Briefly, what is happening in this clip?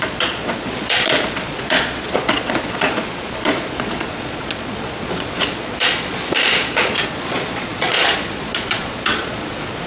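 Irregular small clicks and ticks with light scrapes as a small screwdriver works the tiny screws out of a Toshiba Satellite C655D laptop's plastic screen bezel.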